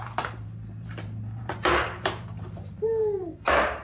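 Hard plastic parts of a baby walker tray clicking and knocking as they are pressed together by hand, with two loud snaps about two seconds apart. A short falling tone comes just before the second snap.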